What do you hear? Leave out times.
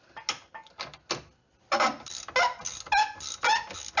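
Hand ratchet wrench clicking rapidly as it is swung back and forth on a spring mount bracket bolt.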